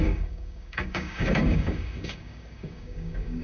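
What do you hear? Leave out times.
Asea Graham traction elevator modernised by Kone: a scatter of clicks and knocks.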